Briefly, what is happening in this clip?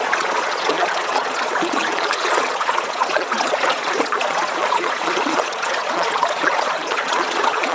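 River water flowing, a steady even rush with no breaks.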